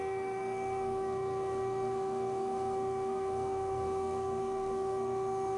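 Hydraulic pump motor of a JMT WL 460DSAR band saw running at idle: a steady, pitched hum.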